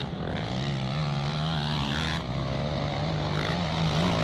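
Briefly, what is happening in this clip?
Sport quad (ATV) engines racing on a dirt track, revving up and down as the riders accelerate and ease off through the corners.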